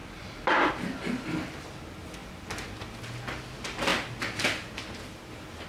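A sharp knock less than a second in, followed by a few lighter knocks, then scattered clicks and rustles further on: props being handled at a wooden table and a paper shopping bag.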